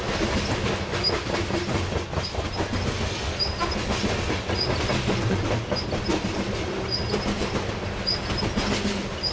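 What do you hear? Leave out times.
Loaded coal hopper cars of a freight train rolling past, a steady rumble of steel wheels on rail with a light, regular clicking.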